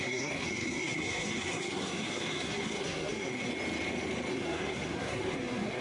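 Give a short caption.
Borewell drilling rig and its truck-mounted air compressor running steadily during drilling: a loud, even machine noise with a faint high whine through it.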